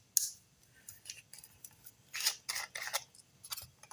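Small handheld flashlight being opened and its batteries handled: a series of light clicks and scrapes, with a slightly longer cluster about two and a half seconds in.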